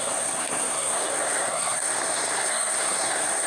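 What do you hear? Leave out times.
Steady, high-pitched chorus of insects such as crickets.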